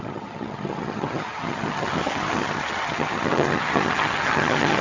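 A bunch of road-racing bicycles riding past close by, a hiss of tyres and whir of wheels that swells over the first couple of seconds as the riders arrive, then holds.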